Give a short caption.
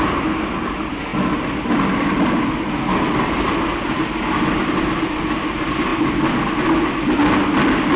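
Screed being blown through a pneumatic conveying hose into a tripod-mounted discharge pot: a loud, steady rushing noise with scattered sharp clicks.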